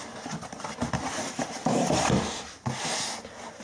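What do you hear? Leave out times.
Corrugated cardboard box being handled: a series of knocks and taps.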